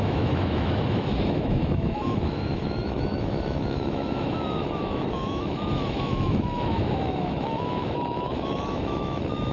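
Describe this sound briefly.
Loud, steady rush of airflow buffeting the camera microphone on a hang glider in flight.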